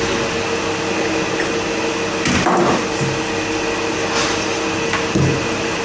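Small metal parts handled on a steel workbench: a short clatter about two and a half seconds in and a single knock near the end, over a steady mechanical hum.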